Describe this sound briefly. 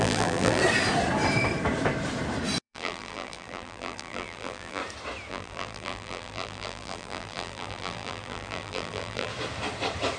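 LNER Peppercorn A1 steam locomotive running under steam, its rapid, even exhaust beats and wheels on the rails.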